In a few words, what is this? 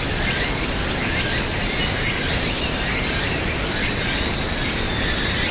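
crow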